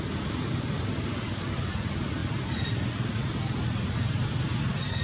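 Steady outdoor background rumble and hiss, with two brief faint high chirps about two and a half and four and a half seconds in.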